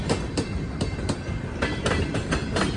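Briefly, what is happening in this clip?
Freight train's covered gondola cars rolling past close by: wheels clacking over rail joints in a fast, irregular clatter over a steady low rumble.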